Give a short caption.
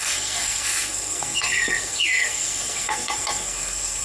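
Outdoor forest sound: insects droning steadily on one high note, with a bird repeating short chirping calls, mostly in pairs, several times.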